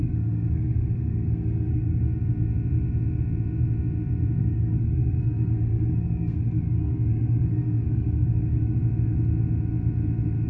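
Cabin noise of a Boeing 767-300 climbing after takeoff: the steady rumble of its turbofan engines and rushing air, with several steady whining tones held over it. A faint click comes about six and a half seconds in.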